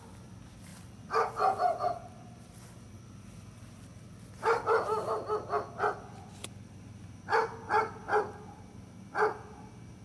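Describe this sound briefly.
A dog barking over and over in runs of one to six quick barks.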